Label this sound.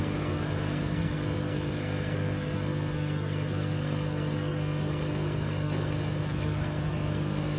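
aquarium pump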